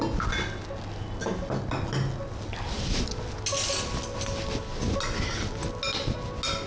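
A metal whisk, then a spoon, clinking and scraping against a glass bowl as thick spiced yogurt with fried vegetables is stirred, in a run of irregular small clicks.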